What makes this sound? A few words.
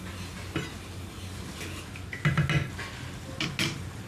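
frying pan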